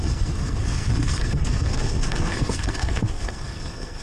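Mountain bike running fast down a leaf-covered dirt trail: tyres rolling through the leaves, heavy wind rumble on the mounted camera's microphone, and the bike rattling with sharp knocks over bumps and roots. The knocks come thickest about one and a half to three seconds in.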